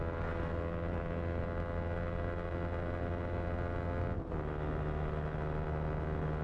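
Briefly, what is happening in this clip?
Bajaj Pulsar NS200's single-cylinder engine running loud through an aftermarket Akrapovic exhaust with the dB killer removed, under hard acceleration at high speed.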